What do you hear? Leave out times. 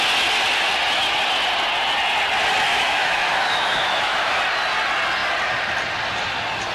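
Stadium football crowd: a steady wash of crowd noise.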